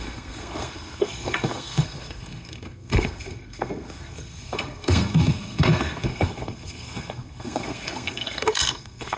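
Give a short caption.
Handling noise from a Tineco Floor One S5 vacmop's removed brush roller and cleaner head: scattered plastic knocks and clicks with rustling between.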